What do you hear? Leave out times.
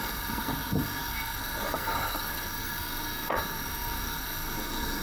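Kitchen utensils knocking and scraping while spaetzle batter is pressed through a grater over a pot.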